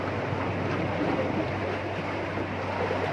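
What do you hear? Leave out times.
Sea water washing and splashing around the wooden pilings beneath a pier: a steady surf noise.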